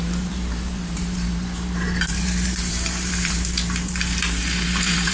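An egg frying in butter in a nonstick frying pan, sizzling, over a steady low hum. The sizzle grows louder about halfway through, with sharp crackling pops.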